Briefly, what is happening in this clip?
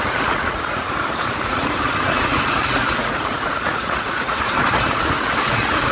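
Yamaha Lander 250 motorcycle riding at speed in traffic: its single-cylinder engine running under a steady rush of wind noise on the onboard microphone.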